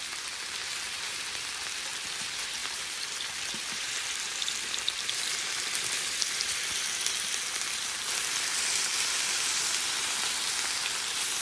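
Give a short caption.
Thin slices of raw beef sizzling on a hot electric hot plate as they are laid down.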